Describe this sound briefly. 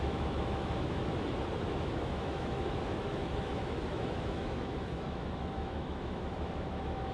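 Washington State Ferries MV Cathlamet's diesel propulsion running under way.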